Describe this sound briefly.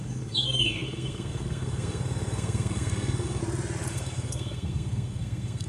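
An engine running steadily with an even low hum.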